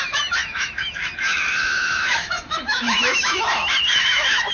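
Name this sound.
laughter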